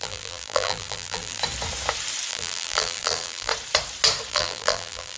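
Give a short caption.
Onions, tomato and chili frying in oil in a wok, sizzling steadily while a metal slotted spoon stirs and scrapes, making many sharp clicks against the pan.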